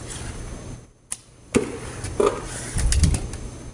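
Homemade PVC bow shot: a sharp snap of the string on release a little before halfway through, followed by a few fainter clicks and knocks.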